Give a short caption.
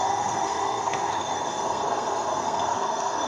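Heljan Class 58 model diesel locomotive's DCC sound decoder, loaded with the Howes Class 58 sound file, playing the diesel engine through a 25x25x7 mm bass reflex speaker. It grows steadily fainter as the locomotive pulls away, with the wagons rolling along the track.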